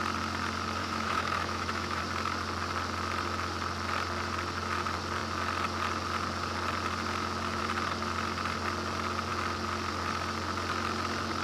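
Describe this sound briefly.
Single-engine light aircraft's piston engine and propeller running steadily in level flight, heard from inside the cockpit. It is an even drone with a strong steady higher hum, with no change in pitch.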